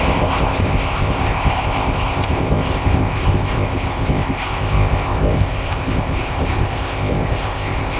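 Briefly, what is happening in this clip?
Wind buffeting the microphone of a camera riding along on a moving bicycle, giving a steady, loud rumbling rush.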